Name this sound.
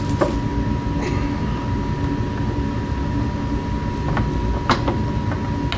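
bulb socket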